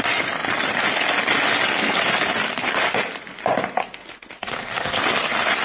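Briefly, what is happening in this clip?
Plastic packaging crinkling and rustling as an XLR cable is unwrapped and handled, with many small crackles and clicks.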